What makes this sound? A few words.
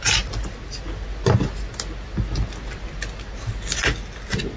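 palette knife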